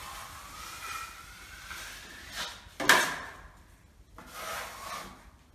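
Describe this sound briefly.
Filling knife scraping filler across a painted wall panel, with stretches of dragging and a faint rising squeal as the blade is drawn.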